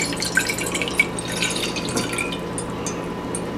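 Water poured from a glass measuring cup into a stainless steel saucepan, heard as a faint trickle and patter of drips. It thins out after a couple of seconds, with a few last drips near the end.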